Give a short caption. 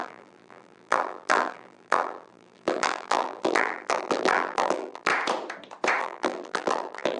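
A small group of men clapping in a slow clap.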